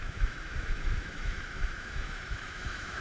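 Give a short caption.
Low rumble of wind buffeting and road vibration from a bicycle riding among city traffic, with frequent uneven jolts.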